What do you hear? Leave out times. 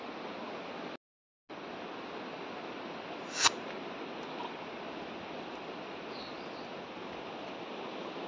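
Steady rush of the fast, rocky Beas river, a mountain torrent.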